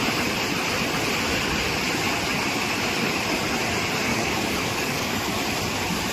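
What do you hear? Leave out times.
Fast floodwater of a rain-swollen river rushing and churning, a steady, even rush of water.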